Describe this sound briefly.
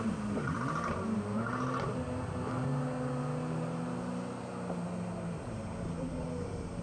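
Jet ski engine revving up and down as the craft runs and turns across the water, its pitch rising and falling in repeated swoops.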